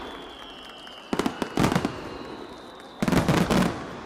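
Fireworks display: several aerial shells bursting together, heard as sharp reports in quick volleys. One report comes at the start, a cluster follows about one and a half seconds in, and the loudest volley comes about three seconds in.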